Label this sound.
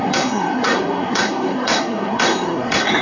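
hammer on anvil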